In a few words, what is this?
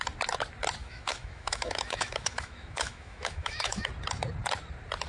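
hand clapping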